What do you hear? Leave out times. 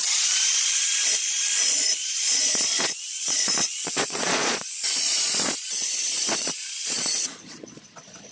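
A MIG welder laying a quick series of tack welds on square metal tubing, each a short crackling burst.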